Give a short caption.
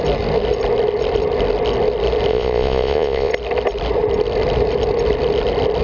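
Steady wind rush and tyre-on-road noise on the microphone of a camera mounted on a moving road bike.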